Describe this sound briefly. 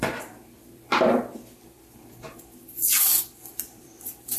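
Masking tape being pulled off its roll and handled on paper.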